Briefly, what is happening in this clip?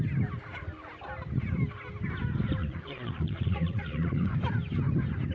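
A large flock of village chickens clucking and chirping continuously as they crowd in to be fed, with recurring low rumbles underneath.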